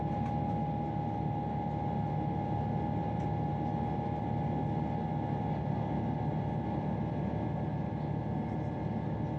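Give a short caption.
Boeing 777-300ER's GE90-115B turbofan engines heard from inside the cabin beside the engine during the climb: a steady low rumble with a constant high hum running through it.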